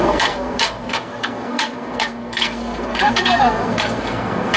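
Metal griddle scrapers striking and scraping a flat steel griddle as rice noodles are stir-fried. The result is a run of sharp, uneven clinks, roughly two a second.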